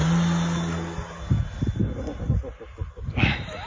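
Nose motor and propeller of a radio-controlled scale model glider running with a steady hum as it is hand-launched. The hum gives way after about a second and a half to irregular low thumps on the microphone, while a thin high whine carries on to the end.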